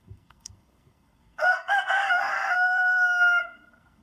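A rooster crowing once, a call of about two seconds that begins one and a half seconds in, rough at first and ending on a long held note.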